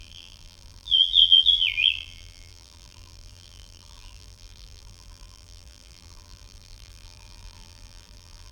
顏氏牧場, 埔里鎮桃米里 - Bird sounds
Bird sounds
Binaural recordings
Sony PCM D100+ Soundman OKM II